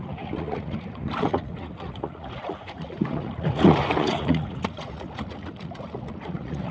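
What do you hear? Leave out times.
Wind buffeting the microphone over choppy sea.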